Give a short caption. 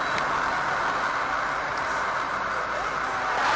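Steady road and engine noise heard inside a moving car's cabin through a dashcam microphone.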